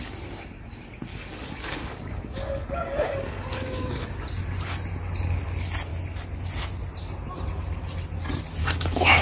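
Bandog puppy tugging and shaking a bite rag on a rope, giving small dog noises over scattered clicks and rustling. A louder noisy burst comes about nine seconds in.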